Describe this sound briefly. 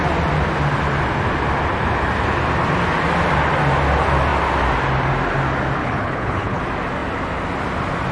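Rainy city street ambience: a steady wash of traffic and rain with a low engine rumble underneath, slowly swelling and easing.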